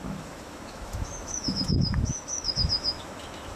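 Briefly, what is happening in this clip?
A small wild songbird singing three short phrases, each a quick run of high, falling notes. Low thumps sound underneath.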